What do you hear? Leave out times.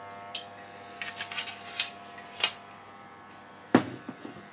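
A steady low hum under scattered small clicks and rustles.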